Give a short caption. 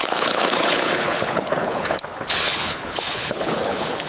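Blackboxx Bellabomba firecrackers with a pre-burner going off: a continuous hissing crackle cut by sharp cracks.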